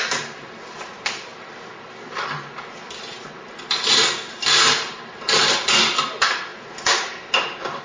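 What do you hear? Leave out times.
AR-15 rifle being reassembled by hand after a field strip.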